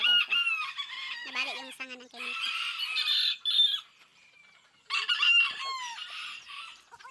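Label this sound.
rooster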